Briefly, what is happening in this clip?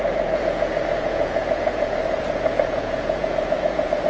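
Align T-Rex 600EFL Pro electric RC helicopter running steadily: a high motor and rotor whine with a fast flutter.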